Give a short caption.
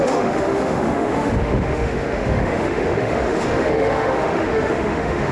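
Shopping-mall crowd hubbub: a steady murmur of many indistinct voices, with a few light footsteps on the tile floor.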